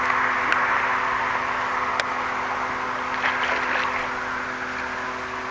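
A hooked carp thrashing and splashing at the water's surface about three and a half to four seconds in, over a steady rushing noise with a low hum. Two sharp clicks come in the first couple of seconds.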